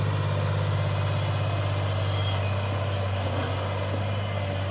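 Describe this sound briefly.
Engine of a three-wheeled sugarcane grab loader running steadily at an even pitch while the machine drives and grabs cut cane.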